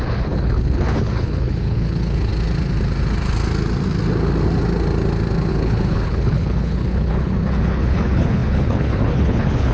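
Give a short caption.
Racing kart's engine heard onboard under heavy wind rumble on the camera microphone. Its pitch falls into the corners and rises again on the straight.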